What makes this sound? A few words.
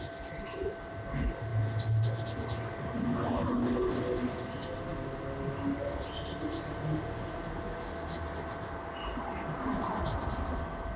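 hair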